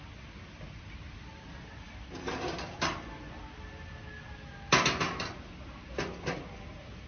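Sheet-metal charcoal chimney starter clattering against the metal grate of a barbecue's side burner as it is lifted out and set back down. A scraping rattle comes about two and a half seconds in. The loudest clank comes about five seconds in, then two lighter knocks a little after six seconds.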